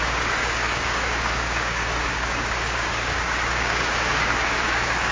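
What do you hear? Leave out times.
Heavy rain pouring onto a lake's surface: a steady, dense hiss, with a low steady rumble underneath.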